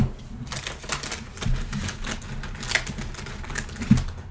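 Scattered light clicks and taps of hands handling things on a desk, coming irregularly.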